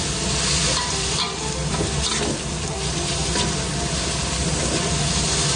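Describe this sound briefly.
Chicken and petai beans sizzling in a wok while a metal spatula stirs them, scraping and clicking against the pan.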